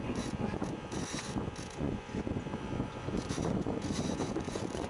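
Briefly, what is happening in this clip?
Wind buffeting the camera microphone: an uneven low rumble.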